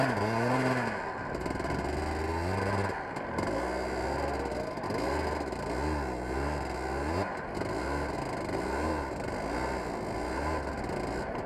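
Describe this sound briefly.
Racing kart engine heard close up from on board, running hard with its pitch rising and falling repeatedly as the kart accelerates and slows through the corners of a snow track.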